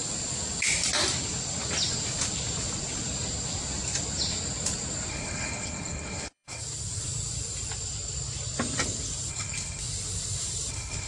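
Two sharp clicks a moment apart about half a second in, then a few faint scattered taps, over a steady high-pitched insect drone.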